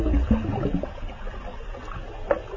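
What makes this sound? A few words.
water splash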